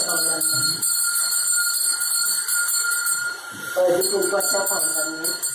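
A handbell rung steadily and continuously, as in puja ritual, with women's voices calling out in chant near the start and again in the last two seconds.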